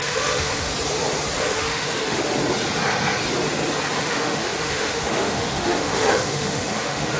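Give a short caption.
Pressure washer jet spraying water onto a foamed wheel trim and tyre, a steady hiss, rinsing off the wheel cleaner after brushing.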